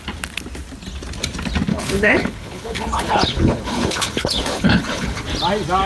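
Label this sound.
pig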